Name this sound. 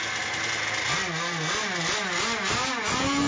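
RC boat engine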